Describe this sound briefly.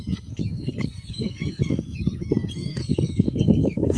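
A large flock of terns and other waterbirds calling over and over, many short, sharp calls overlapping.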